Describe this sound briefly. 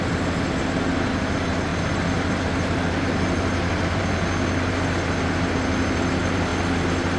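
TEMU2000 Puyuma tilting electric train rolling slowly past: a motor whine shifting in pitch, with many sharp clicks from the wheels on the track.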